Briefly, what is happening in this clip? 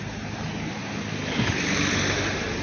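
Street traffic noise.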